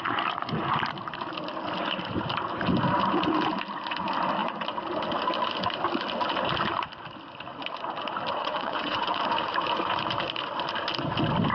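Muffled water noise picked up by a camera underwater: a steady rushing and gurgling with many scattered clicks. It drops quieter for a moment about six and a half seconds in.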